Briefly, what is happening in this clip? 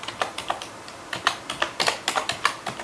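Typing on a computer keyboard.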